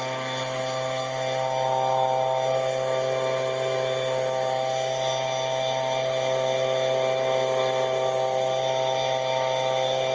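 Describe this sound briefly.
A motor or engine running at a steady speed: a constant drone with an unchanging pitch.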